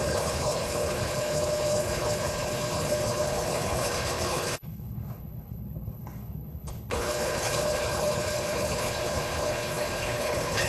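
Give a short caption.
A spatula scrapes softly through batter in a glass bowl.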